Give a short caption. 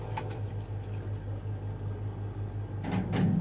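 Steady low electrical hum of kitchen appliances.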